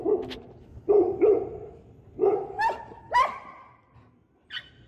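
Puppy yelping and crying in a string of short distress calls, several sliding up into sharp high yelps, while it is stuck in a small water-filled pit.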